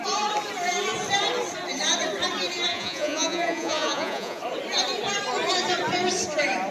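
Crowd chatter: several people talking at once, their voices overlapping with no single clear speaker.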